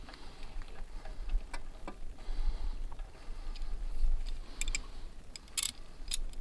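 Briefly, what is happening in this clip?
Hand tools and small metal parts clicking and clinking as they are handled at the base of a riding mower's engine.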